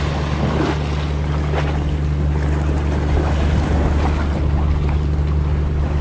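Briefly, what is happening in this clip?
Steady low drone of a boat engine over the water, with wind on the microphone and the sea washing against the shore rocks.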